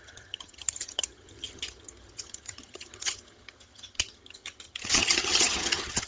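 Thin plastic protective film on a diamond painting canvas crinkling and crackling as it is handled, in scattered small clicks with a louder rustle about four and a half seconds in.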